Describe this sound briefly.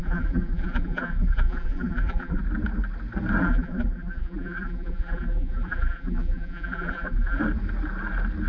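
Water rushing and splashing past the hull of a Vaucluse Junior sailing dinghy moving fast, with wind buffeting on the microphone.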